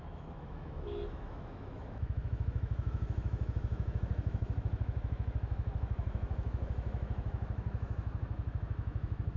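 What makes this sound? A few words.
motorcycle engine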